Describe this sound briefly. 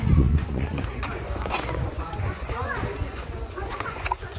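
Background voices of people talking along the lane, indistinct.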